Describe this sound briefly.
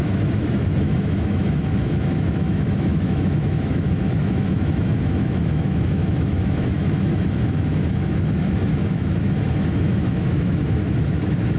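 Steady cabin noise of a Boeing 787-8 in flight, heard from a window seat over the wing: an even low rush of airflow and Rolls-Royce Trent 1000 engine noise.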